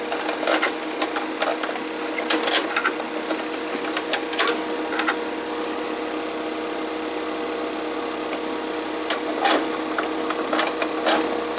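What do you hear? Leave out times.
Irregular clicks and scrapes of metal tweezers working inside a computer's DVD drive to free a stuck match, over a steady hum.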